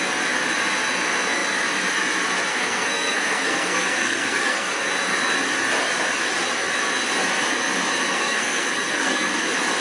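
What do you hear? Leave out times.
Cordless stick vacuum cleaner running steadily with a high whine.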